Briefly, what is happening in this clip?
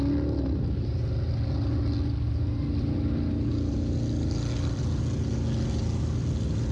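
Motorboat engine running steadily at speed.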